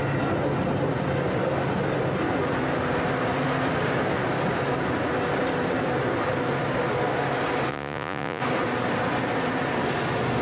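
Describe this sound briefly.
Passenger train passing close by: a loud, steady rush of wheels on rail with the low steady drone of the locomotive.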